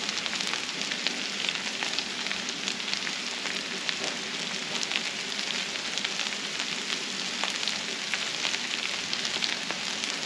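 Shredded hash browns and potatoes frying in butter on a Blackstone flat-top griddle: a steady sizzle with many small crackles and pops.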